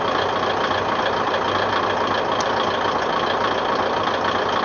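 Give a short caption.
Kominato Railway KiHa 200 series diesel railcar idling steadily.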